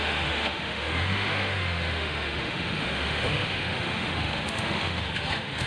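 Loaded light dump truck's diesel engine running hard and steady under load while its rear wheel is bogged in wet mud, the engine note swelling briefly about one and a half seconds in.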